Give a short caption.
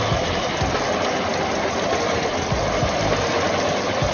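Supercharged engine of a pro street pickup idling with an uneven low pulse as the truck rolls slowly.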